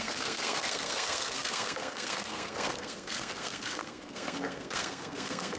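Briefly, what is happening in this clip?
Footsteps crunching and rustling through a thick layer of dry fallen leaves on the forest floor, with scattered sharp crackles.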